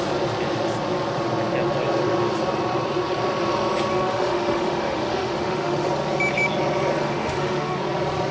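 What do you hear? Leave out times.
Steady hum of idling vehicle engines, several pitches layered together and unchanging throughout, with a few faint clicks.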